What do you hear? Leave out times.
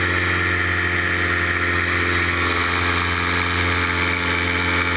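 Paramotor engine and propeller running steadily at cruise power in flight, a constant engine drone.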